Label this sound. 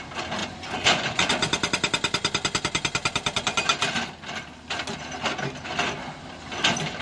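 hydraulic breaker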